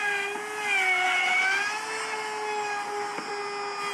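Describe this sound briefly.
Compact router running at high speed as it is pushed along a jig, cutting a groove into a three-quarter-inch MDF sheet to form a raised panel.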